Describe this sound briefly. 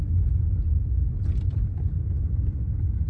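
Car cabin noise while driving slowly on a gravel road: a steady low rumble of engine and tyres on gravel, with a few sharp clicks scattered through it.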